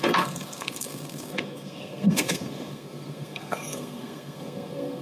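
Sharp clicks and knocks of kitchen utensils at a pan on a gas stove: a quick cluster near the start, a single knock about one and a half seconds in, and another short cluster a little after two seconds.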